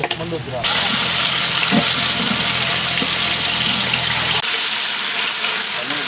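Onions and whole spices frying in hot oil in a large pot: a steady sizzle that gets louder about four and a half seconds in.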